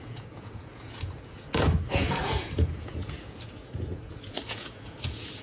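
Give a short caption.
Steel scissors snipping through paper card in a run of short cuts, with paper being handled.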